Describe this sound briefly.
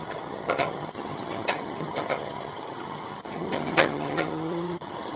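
Portable camp gas stove burner hissing steadily under a wire toaster rack, with several sharp metallic clicks as the rack and toast are handled.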